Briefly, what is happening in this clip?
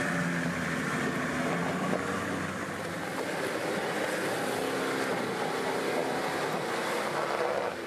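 Off-road 4x4's engine working under load and revving.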